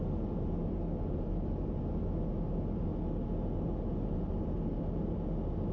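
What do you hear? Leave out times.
Steady low rumble of an airliner in flight heard inside its lavatory: engine and airflow noise through the cabin walls.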